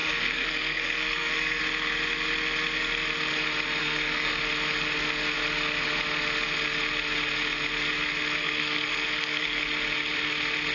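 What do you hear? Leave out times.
Paramotor engine and propeller running steadily at one constant pitch, with a steady hiss over the drone.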